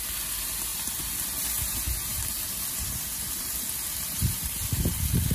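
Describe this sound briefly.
Barbecue-sauced chicken drumsticks sizzling on a hot grill, a steady hiss.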